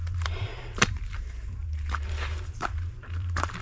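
Footsteps on a dirt and stone mountain trail, an uneven step about every half second, with one louder footfall about a second in. A low rumble comes and goes underneath.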